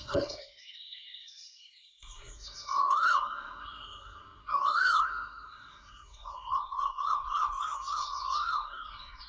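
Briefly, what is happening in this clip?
Outdoor ambience of birds chirping.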